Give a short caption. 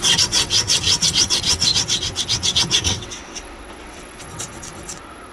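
Hand rubbing or filing strokes on small parts of an antique flintlock pistol being cleaned.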